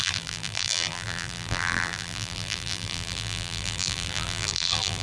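Red pomelo flesh being pulled apart by hand and stripped from its membrane: short, wet, crackling tears, loudest just at the start, about a second in, and near the end.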